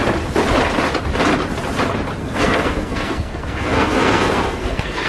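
Rustling and crunching of footsteps in dry straw bedding, in repeated noisy surges, over a steady low wind rumble on the microphone.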